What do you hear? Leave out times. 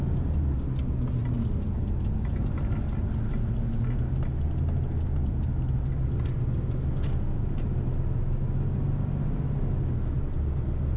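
Heavy rigid truck's diesel engine running as it drives, heard inside the cab: a steady low drone with a few faint clicks.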